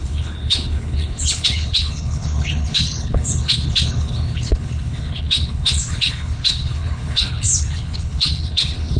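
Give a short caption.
Canada goose goslings peeping.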